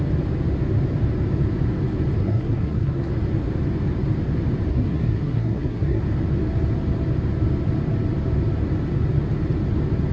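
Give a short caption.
Steady low rumble of a Boeing 787-8 airliner, with a faint steady hum above it and no rise or fall in level.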